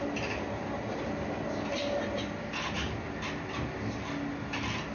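Edinburgh tram, a CAF Urbos 3, running along its line, heard from inside the passenger saloon: a steady rumble of wheels on rail with a faint steady whine, broken by a few sharp clicks.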